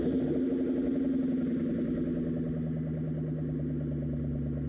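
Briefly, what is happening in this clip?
2003 Mustang Cobra's supercharged 4.6-litre V8, breathing through an off-road X-pipe and Borla Stinger mufflers, grows louder as the car pulls up.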